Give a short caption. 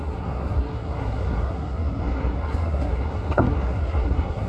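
E231-series electric commuter train heard from inside the driver's cab as it pulls away and gathers speed: a steady low rumble of the running gear that grows louder over the stretch, with a few sharp rail clicks.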